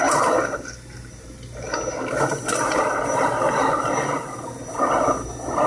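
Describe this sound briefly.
Electric drivetrain of a 1/10-scale Axial SCX10 RC rock crawler whining with gear noise as it crawls over creek rocks, tyres scraping on stone. It stops and starts several times, with short pauses between throttle bursts.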